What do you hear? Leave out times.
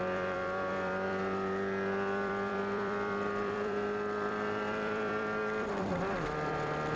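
Race car engine under hard acceleration, heard from inside the cockpit. The pitch climbs slowly as the car pulls through a gear.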